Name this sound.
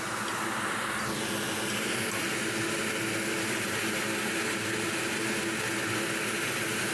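hot air station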